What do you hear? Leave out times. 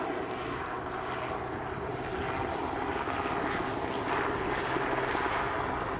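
Westland Sea King search-and-rescue helicopter in flight, its rotor and engine noise loud and steady.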